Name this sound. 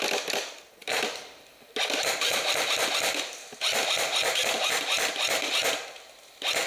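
airsoft rifle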